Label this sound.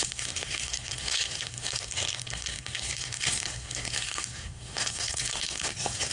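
boar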